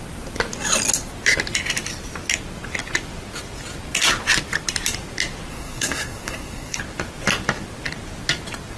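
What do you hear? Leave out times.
Light metallic clicks and taps of a small open-end wrench and Allen key on a 3D printer's build-plate assembly as the nut of a V-track wheel is loosened.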